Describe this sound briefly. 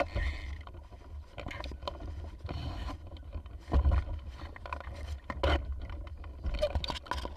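Sounds aboard a Tiwal 3 inflatable sailing dinghy under way: a steady low rumble of wind on the microphone.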